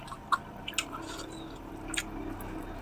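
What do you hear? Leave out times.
A person chewing and eating, quiet mouth sounds with a scatter of short sharp clicks at irregular intervals.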